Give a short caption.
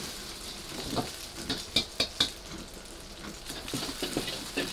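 Beaten egg frying in hot oil in a wok over a gas burner.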